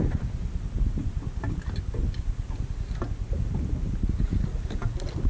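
Wind buffeting the microphone on an open boat, an uneven low rumble, over water moving against the hull, with a few faint light clicks scattered through it.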